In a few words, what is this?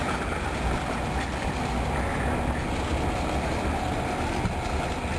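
ambient noise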